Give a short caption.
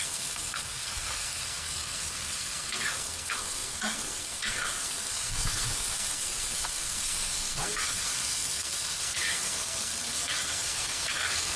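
Fajitas sizzling in a hot pan, a steady frying hiss.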